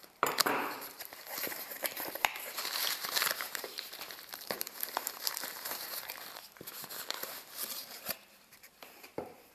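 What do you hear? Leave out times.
A cardboard parcel being opened by hand. A few sharp clicks come first as the tape is cut.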